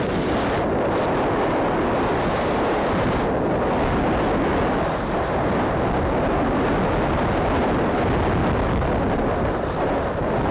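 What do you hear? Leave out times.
Loud wind buffeting on an action camera's microphone in a moving vehicle, mixed with road and engine noise.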